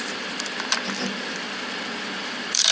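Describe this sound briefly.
Sparse small mechanical clicks and taps from a Pentacon-built SLR 1 camera body being handled with its lens off.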